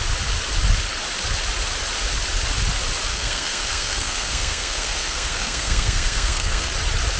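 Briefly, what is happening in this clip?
Small waterfall and creek.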